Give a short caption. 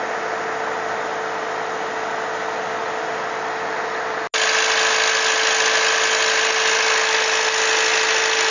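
Brand-new four-cylinder diesel engine driving an irrigation pump, running steadily at constant speed with a steady hum over the engine note.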